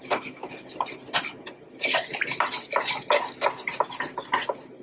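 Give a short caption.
Metal spoon scraping and clinking against a disposable aluminum foil pan while stirring and turning turkey wings in gravy, in quick, irregular strokes.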